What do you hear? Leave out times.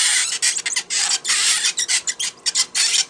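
Plastic crank of a Play-Doh Rapunzel Hair Designs toy being turned, forcing Play-Doh up through the doll's head to grow her hair.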